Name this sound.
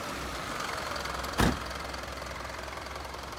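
truck engine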